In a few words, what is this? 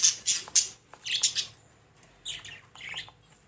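budgie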